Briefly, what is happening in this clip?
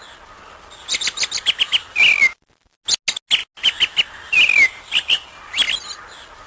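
Birds chirping and twittering, with short falling calls: a brief birdsong recording looped over and over.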